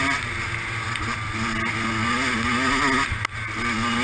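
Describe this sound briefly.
Dirt bike engine revving hard, its pitch climbing and dropping again and again as the throttle is opened and closed through the gears, over rushing noise. A few sharp knocks break through.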